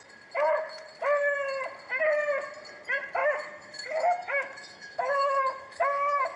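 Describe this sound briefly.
Rabbit hounds baying as they run a rabbit's trail.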